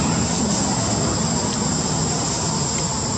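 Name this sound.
insects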